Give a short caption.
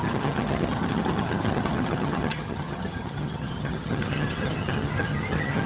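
Lombard steam log hauler running along under steam, a dense mechanical clatter from its crawler tracks and drive with the steam engine working, train-like in character.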